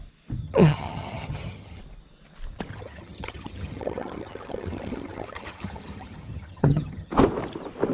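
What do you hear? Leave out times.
Paddle strokes and water swishing and splashing as an inflatable stand-up paddleboard is launched onto calm water and paddled.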